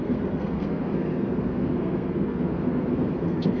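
Steady road and tyre noise heard inside the cabin of a Tesla electric car driving along a street.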